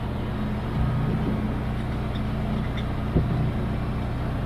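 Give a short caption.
Can-Am side-by-side UTV driving along a rough dirt track, heard from inside the open cab: a steady engine and drivetrain drone, with a few brief knocks and two short swells in the rumble.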